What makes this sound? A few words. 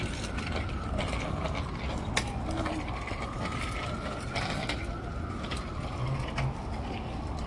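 siren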